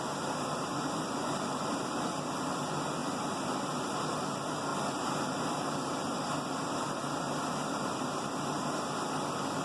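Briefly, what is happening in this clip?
Laser cutter running as it cuts a filigree pattern into a paper invitation: a steady, even rushing noise with no breaks.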